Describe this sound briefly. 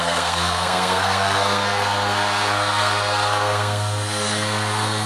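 Propeller airplane's engines running up.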